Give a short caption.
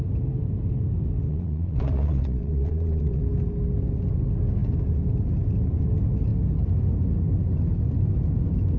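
Inside the cabin of an Airbus A320-family jet rolling out on the runway after landing: a steady deep rumble from the wheels and engines.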